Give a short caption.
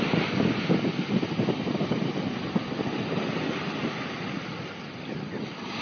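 Small waves breaking and washing up on a sandy beach, with wind on the microphone.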